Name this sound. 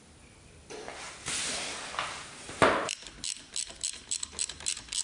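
ratchet wrench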